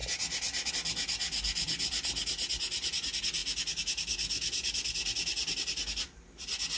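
Black felt-tip marker scribbling on paper: faint, quick, even rubbing strokes as the edge is blacked in, with a brief break near the end.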